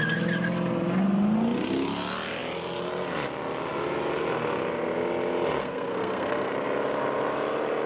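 Two cars accelerating hard in a street race, their engines revving up through the gears. The engine note climbs steeply, drops back twice at the gear changes, then holds nearly steady as the cars pull away down the road.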